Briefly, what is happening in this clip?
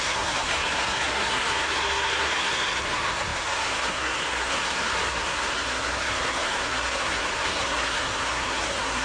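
Honda CB1300 Super Bol d'Or's inline-four engine heard from the bike itself, pulling away and riding in city traffic, its pitch rising and falling with the throttle and gear changes, over steady wind and road noise.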